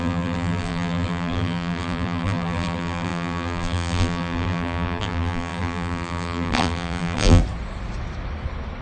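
A steady low background rumble. About three-quarters of the way through come two sharp knocks, less than a second apart, and the second is much louder than the first.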